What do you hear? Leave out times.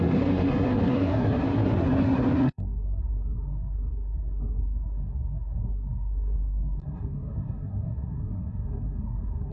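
Red Deutsche Bahn S-Bahn electric train at the platform, a loud steady rumble with a humming whine.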